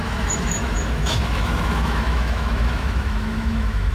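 Low, steady rumble of street traffic, with cars passing along the avenue.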